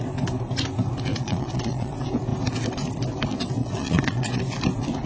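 Popcorn kernels popping inside a lidded pot of foaming melted sugar and oil, many sharp irregular pops, over a steady rumble as the pot is shaken on the burner.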